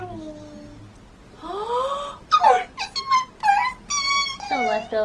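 Women's wordless high-pitched vocal sounds: a sliding 'ooh' with the pitch going up and down, then a rising call and a run of short, excited squeals, breaking into a laugh at the end.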